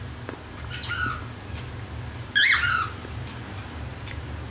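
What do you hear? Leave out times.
Pet cockatiel calling.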